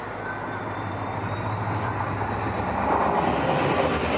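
WDP4D diesel locomotive's EMD 16-cylinder two-stroke engine working at speed as the train approaches and passes, with wheel and rail noise, growing louder. It cuts off suddenly near the end.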